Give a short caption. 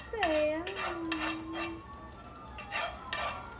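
A spoon scraping and clinking against a nonstick frying pan and a saucepan as sautéed onions are scraped into gravy and stirred: a steady run of quick, irregular clicks and scrapes.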